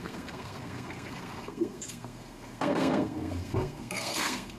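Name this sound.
ladle and pan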